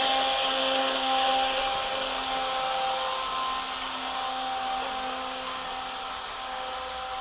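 Small RC jet boat's electric motor and water-jet pump running with a steady whine, growing gradually quieter as the boat heads away up the brook, over the rushing of the shallow stream.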